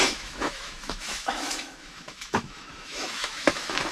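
Irregular small clicks, taps and rustles of a person eating and handling food and packaging on a table, with sharper taps about a quarter second in and again near the end.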